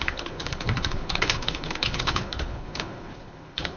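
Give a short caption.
Typing on a computer keyboard.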